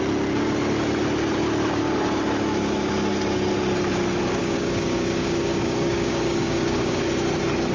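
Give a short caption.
ATV engine running at a steady cruising pace, heard up close from the rider's seat.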